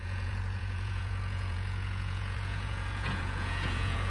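Kobelco SK75UR excavator's diesel engine running steadily while its boom and arm are worked on a test run after repair. There are two faint knocks about three seconds in, and the engine gets slightly louder near the end.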